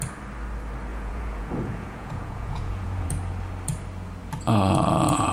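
A few faint computer mouse clicks over low room noise. About four and a half seconds in, a louder held vocal sound starts and continues.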